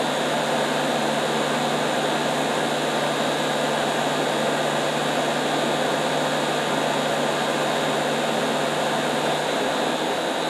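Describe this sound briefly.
AC blower motor running under PWM speed control: a steady rush of air with a low motor hum that shifts in pitch a few times.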